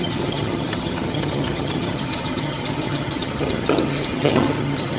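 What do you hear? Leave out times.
Grooming scissors snipping through a ragdoll cat's long fur: many quick, light metal clicks.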